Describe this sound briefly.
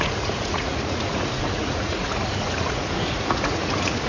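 A big steel wok of chicken curry simmering over a wood fire: a steady bubbling hiss, with scattered sharp clicks and knocks as the curry is stirred and ladled out.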